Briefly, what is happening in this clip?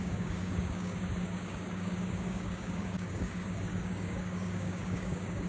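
A tour boat's engine running steadily at speed with a low hum, under loud rushing wind and water from the wake.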